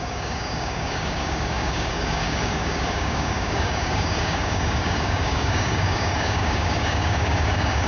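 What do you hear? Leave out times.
Approaching diesel freight train led by two GE C44-9W locomotives: a steady low rumble of engines and wheels that grows gradually louder as the train nears.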